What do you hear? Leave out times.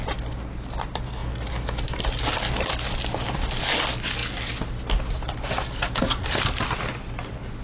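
Foil trading-card packs being torn open and crinkled by hand, with a cardboard box being handled, in irregular bursts of crackling.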